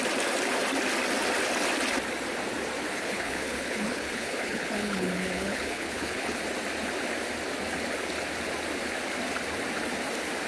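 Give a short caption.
Steady rush of flowing water, like a small stream or runoff.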